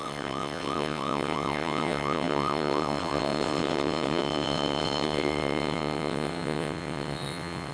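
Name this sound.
elevated train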